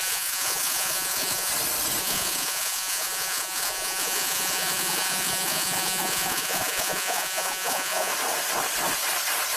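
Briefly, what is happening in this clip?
Pressure-washer jet spraying water onto a foam-covered car's hood and windscreen.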